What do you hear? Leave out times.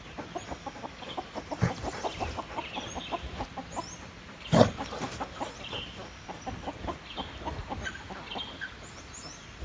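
Hens clucking, with many short high peeps throughout.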